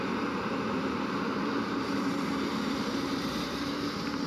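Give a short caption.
JCB crawler excavator's diesel engine running steadily under working load, with a constant droning hum.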